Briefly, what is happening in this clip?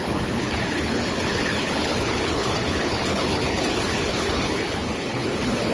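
Lionel O gauge train rolling past on tubular three-rail track: a steady rumble of the cars' wheels on the metal rails.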